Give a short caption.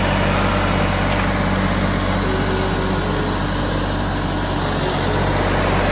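Kioti DK6010SE compact tractor's diesel engine running steadily under load while the front-loader bucket works loose soil, the drone swelling and easing a little as the tractor moves nearer and farther.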